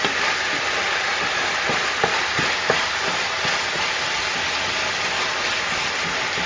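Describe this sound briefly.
Ground beef sizzling as it fries in an enamelled skillet, with a wooden spatula scraping and tapping against the pan as the meat is stirred and broken up. The sizzle is a steady hiss, with scattered short clicks from the spatula.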